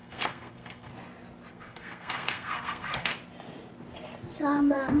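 A toddler's voice: a few faint breathy sounds, then near the end a drawn-out vocal sound that holds a note and then rises in pitch.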